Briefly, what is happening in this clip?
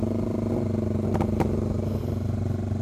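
Honda CB150R's single-cylinder engine idling steadily at an unchanging pitch.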